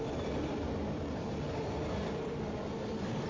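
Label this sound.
freight train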